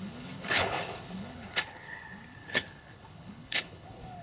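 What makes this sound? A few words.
pigeon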